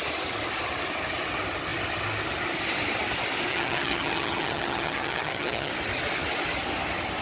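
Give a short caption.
Steady hiss of rain and of car tyres on the wet road, with a low, uneven rumble of traffic underneath.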